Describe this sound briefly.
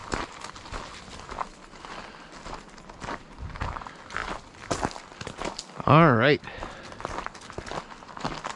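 Steady, irregular crunching of gravel as the trail is travelled along.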